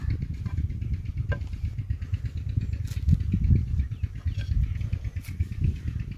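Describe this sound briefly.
Outdoor field ambience: wind rumbling on the microphone under a fast, even, high-pitched insect trill, with a few small snaps as fresh coriander stems are cut with a knife.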